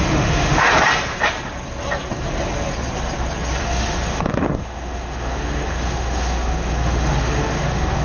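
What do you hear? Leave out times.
Diesel forklift engines running with a steady low rumble.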